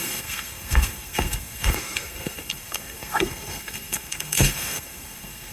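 Handling noises: a few scattered sharp clicks and dull knocks, the loudest click about four and a half seconds in.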